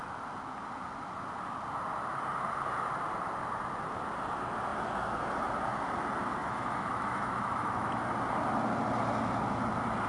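Road traffic: cars driving past on the road below, a steady rush of tyre and engine noise that swells gradually louder toward the end as a vehicle comes closer.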